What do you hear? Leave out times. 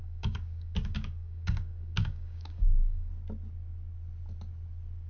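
Computer keyboard keys typed in short, irregular runs.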